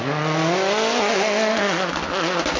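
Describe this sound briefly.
Ford Fiesta RS WRC rally car's turbocharged 1.6-litre four-cylinder engine revving hard out of a wet hairpin and accelerating away. The engine note climbs and drops sharply with throttle and gear changes.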